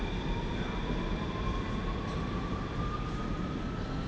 Arrivals and departures of tramcars in the Tramtunnel.
Recorded as part of The Hague Sound City for State-X/Newforms 2010.
The Hague, The Netherlands, 19 November 2010